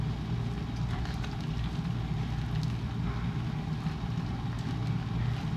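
Pot of water with a whole chicken heating on the stove: a steady low rumble with faint crackling.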